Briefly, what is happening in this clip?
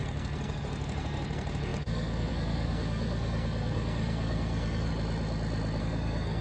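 International 1066 tractor's turbocharged six-cylinder diesel running steadily as the tractor is driven.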